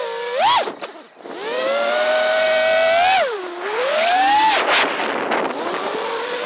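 Brushless motors of a 5-inch FPV freestyle quadcopter (2206 2300kv motors on three-blade props) whining, the pitch rising and falling with the throttle. The throttle is cut briefly about a second in, then punched back up.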